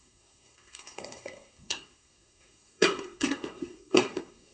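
Metal spoon and ladle clinking against a ceramic soup tureen and bowl: a few light knocks, then three sharp clinks in the second half.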